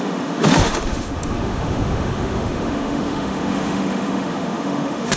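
Two sharp knocks with a short clatter, about half a second in and again near the end, from a landing net and a caught pike being handled at a float tube, over a steady hiss of wind and water.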